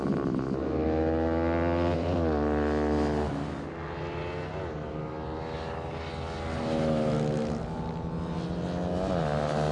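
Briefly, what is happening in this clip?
Racing motorcycle engines revving hard as the bikes pass, the pitch climbing again and again and dropping at each upshift, with several engines overlapping at times.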